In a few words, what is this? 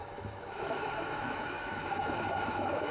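scuba bubbles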